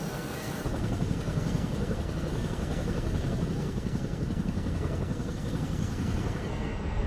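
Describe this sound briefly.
CH-47 Chinook tandem-rotor helicopter running on the ground with rotors turning: a steady din of rotor and turbine noise.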